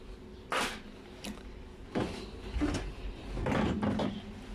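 Dishwasher wire racks being handled and slid: a sharp clack about a second in, a softer one, then a longer, louder rattle near the end.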